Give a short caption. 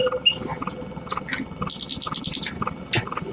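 Caged finches calling: scattered short, high chirps.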